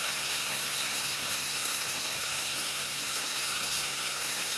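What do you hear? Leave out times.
Split tire track eels sizzling on a hot stone slab over a wood fire, a steady hiss.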